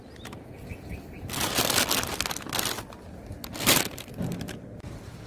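Foil cracker packet crinkling and rustling as bijili crackers are pulled out of it, with one short sharp knock about three and a half seconds in.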